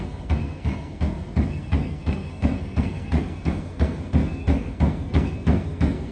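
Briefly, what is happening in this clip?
Footfalls on a running Agaro Supreme motorised treadmill belt as the speed is stepped up from a walk to a jog: a steady beat of thuds that grows louder and quicker. Short beeps from the console sound several times as the speed buttons are pressed.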